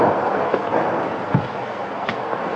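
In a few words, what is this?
train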